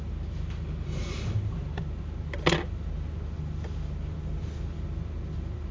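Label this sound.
room tone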